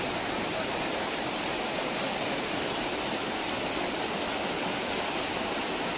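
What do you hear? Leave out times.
Shallow river rushing over rocks.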